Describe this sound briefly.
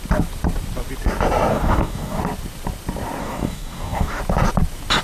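Handling noise from a kayak in shallow reeds: scattered knocks and clicks against the hull.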